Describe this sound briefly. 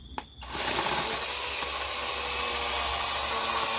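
Small cordless one-handed mini chainsaw running with a steady high motor whine, its chain cutting into dead brush.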